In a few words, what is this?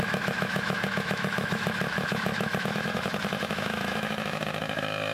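ATV engine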